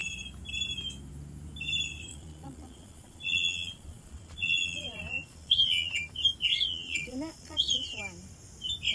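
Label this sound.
bird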